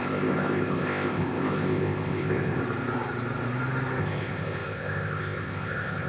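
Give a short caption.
1998 Kawasaki SXi Pro stand-up jet ski's two-stroke twin engine running under way.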